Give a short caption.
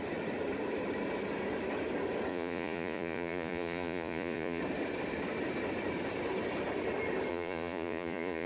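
Norfolk Southern mixed freight train's cars rolling past: a steady loud rolling noise of steel wheels on the rails.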